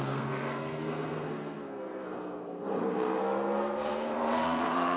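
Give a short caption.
Wolf GB08 Thunder sport-prototypes, each powered by an Aprilia RSV4 1,000 cc V4 superbike engine, accelerating past hard: the high-revving engine note climbs through the gears with brief dips at each upshift.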